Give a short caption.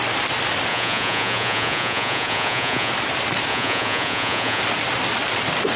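Steady rain falling.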